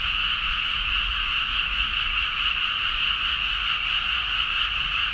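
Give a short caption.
Dense, unbroken chorus of many Japanese tree frogs croaking together, a steady high-pitched wall of calls.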